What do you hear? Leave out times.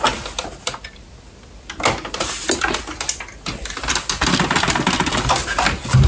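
Irregular clicks, taps and light plastic rattles from the opened chassis of a Sony SLV-X312 VCR as it is handled and tilted by hand.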